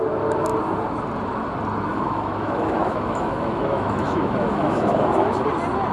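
Westland Wildcat helicopter flying past, its rotors and twin T800 turboshaft engines making a steady noise.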